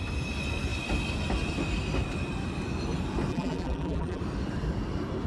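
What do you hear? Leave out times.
New York City Subway 2 train pulling out of an elevated station and running away down the track.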